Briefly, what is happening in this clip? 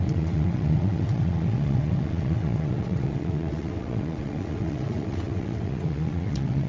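John Deere S780 combine harvester running steadily while cutting soybeans, heard from inside the cab as an even low drone. A few faint ticks are scattered through it.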